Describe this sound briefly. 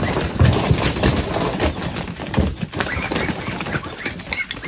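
Insects buzzing steadily in the background, with scuffing footsteps and rustling on a dirt yard.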